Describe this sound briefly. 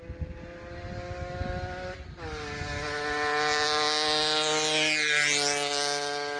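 A 1993 Aprilia RS50's 50cc two-stroke single-cylinder engine approaches at part throttle.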